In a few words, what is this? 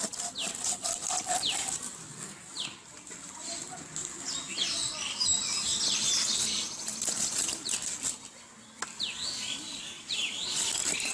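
fish scaling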